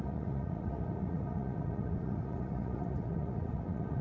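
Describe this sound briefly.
Steady cabin drone of an Airbus A350-1000 in flight: the low rumble of its Rolls-Royce Trent XWB engines and rushing air past the fuselage, with a few faint steady tones over it.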